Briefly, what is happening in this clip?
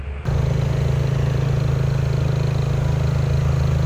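Loaded Toyota Dyna light truck's engine running at a steady, low drone.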